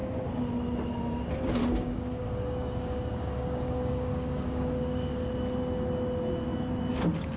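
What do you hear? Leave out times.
Peterbilt rollback tow truck running.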